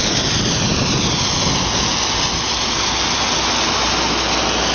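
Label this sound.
flare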